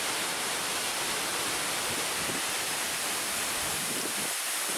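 Waterfall cascading down a rock face: a loud, steady rush of falling water.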